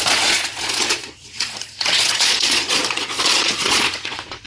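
Wrapping paper crinkling and tearing as a present is unwrapped, in irregular rustling bursts with brief pauses.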